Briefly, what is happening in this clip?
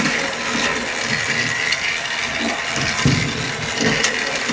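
Battery-powered toy train engine running round a plastic track, its small geared motor whirring steadily.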